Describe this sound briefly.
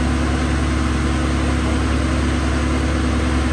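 A steady low engine or motor hum with voices in the background, its pitch shifting a couple of times.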